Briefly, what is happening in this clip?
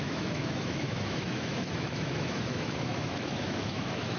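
Road traffic in heavy rain on a flooded road: auto-rickshaw, motorcycle and car engines running steadily under a constant hiss of rain and tyres through standing water.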